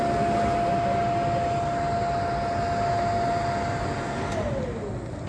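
A sharp click, then a steady electric whine held for about four and a half seconds. The whine then slides down in pitch and fades out, over a faint hiss.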